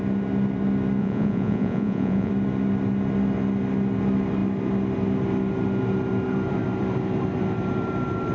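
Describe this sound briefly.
Jet airliner cabin drone during the climb after takeoff: a steady engine hum with a strong low tone.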